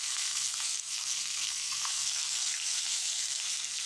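Pieces of hilsa fish sizzling in hot oil in a frying pan as they are laid in one by one: a loud, steady frying hiss with small crackles.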